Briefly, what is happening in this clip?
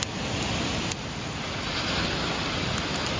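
Steady rumbling noise of wind and surf on a beach.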